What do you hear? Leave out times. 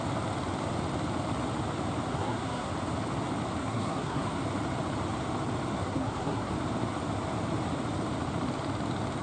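Engines of wooden fishing boats running steadily as they motor in through the swell, over a constant wash of sea noise.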